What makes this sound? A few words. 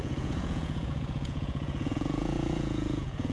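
dirt bike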